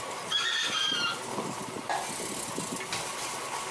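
A short, high-pitched squeal of several tones lasting about a second, followed about a second later by a single sharp click.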